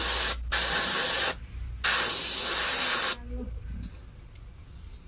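Airbrush spraying aluminium adhesion primer: three loud hissing bursts of compressed air separated by short pauses, stopping about three seconds in.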